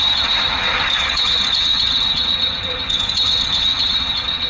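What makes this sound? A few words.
chimes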